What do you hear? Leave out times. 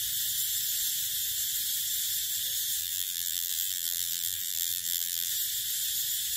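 Steady high-pitched insect chorus, an unbroken shrill drone.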